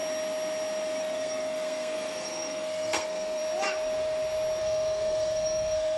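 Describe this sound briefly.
Canister vacuum cleaner running steadily, a strong high whine over a rush of air.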